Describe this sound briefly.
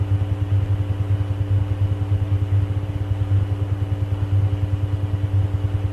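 Steady electrical hum and hiss on an air traffic control radio recording with no transmission on the frequency: a strong low hum with several fainter steady tones above it, starting abruptly at the opening.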